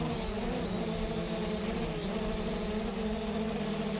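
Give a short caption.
Multirotor drone's electric motors and propellers whirring steadily, heard through its onboard camera.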